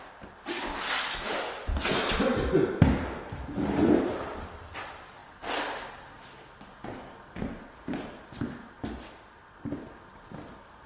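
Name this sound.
cordless drill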